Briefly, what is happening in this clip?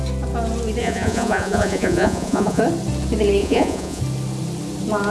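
Sliced onions and green chillies sizzling in hot oil in a stainless steel pressure cooker, stirred with a metal spatula that scrapes against the pan.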